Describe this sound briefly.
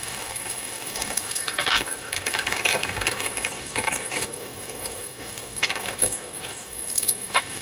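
Hand tools taking apart a rusty small tiller engine.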